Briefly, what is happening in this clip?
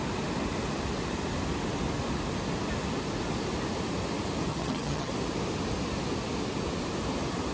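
Burney Falls, a 129 ft waterfall of many streams spilling down a cliff into a pool, rushing steadily as an even hiss of falling water.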